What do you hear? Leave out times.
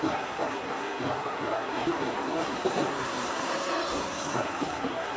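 Fukui Railway Type 200 electric railcar running, heard from inside the car: a steady rumble with scattered clicks over the rail joints. Thin, high-pitched wheel squeals rise several times.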